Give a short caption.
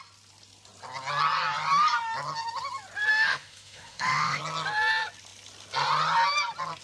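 Domestic geese honking loudly, many calls overlapping in repeated bursts, with brief lulls between them.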